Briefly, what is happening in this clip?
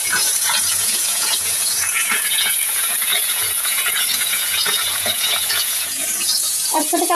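A fish head frying in hot oil in a blackened iron wok, sizzling steadily, while a metal spatula scrapes and clinks against the pan as it turns the fish.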